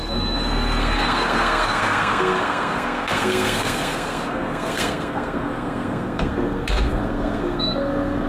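Metal baking tray slid onto the wire rack of an Arianna countertop convection oven with its fan running, followed by three sharp clunks of the tray and oven door. A short beep from the control panel near the end.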